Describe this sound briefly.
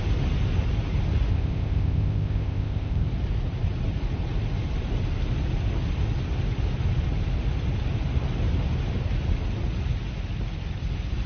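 Inside a small car's cabin while driving through heavy rain: a steady low rumble of tyres on the wet road, with the hiss of rain and spray on the roof and windscreen.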